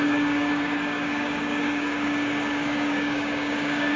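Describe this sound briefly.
Quantum X upright water-filtration vacuum cleaner running on carpet with its floor nozzle engaged. It gives a steady motor whine, a little louder and softer in turn as it is pushed over the carpet.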